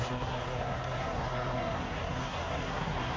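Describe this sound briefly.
Semi truck's diesel engine idling, heard from inside the cab.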